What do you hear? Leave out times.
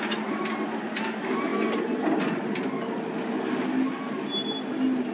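Steady low engine drone from a ship in harbour, made of several level low tones over a rumble.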